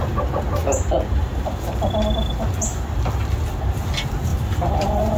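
Roosting hens clucking softly with a few short calls, and a longer drawn-out call starting near the end, over a low steady hum. The hens are settling on the roost for the night.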